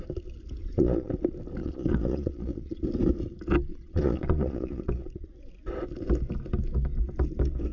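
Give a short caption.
Flowing river water heard through an underwater camera: a loud, muffled low rushing with frequent short knocks and taps.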